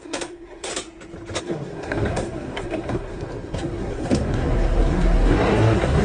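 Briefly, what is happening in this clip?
Railway level-crossing barriers rising, a steady hum with several sharp clicks.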